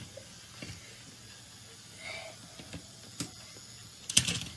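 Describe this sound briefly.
Walking toy robot's plastic mechanism and legs clicking and clattering on a wooden floor, in a few short clusters of rapid clicks.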